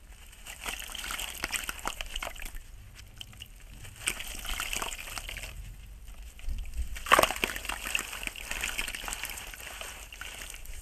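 Gritty soil crumbling from hand-squeezed blocks and pattering into a basin of water, with fingers sloshing and stirring the water. There is an irregular crackle of falling grit and one louder splash about seven and a half seconds in.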